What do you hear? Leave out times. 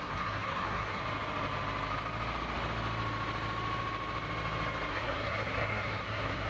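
1985 Caterpillar 910 wheel loader's 65-hp diesel engine running steadily while the loader is driven and its bucket raised and lowered.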